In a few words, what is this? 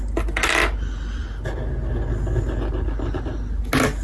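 marker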